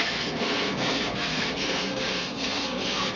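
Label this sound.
wall rubbing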